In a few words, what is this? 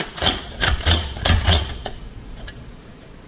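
handling noise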